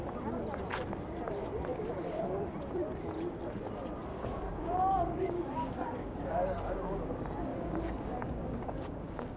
Khoroo, Ulaanbaatar, Mongolei - steps
children's day 2013, microphone on street level of the peace avenue
Border Ulan Bator - Töv, Монгол улс, 1 June 2013